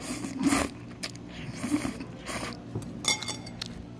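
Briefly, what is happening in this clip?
Someone eating ramen with metal chopsticks: a few short slurping and chewing noises.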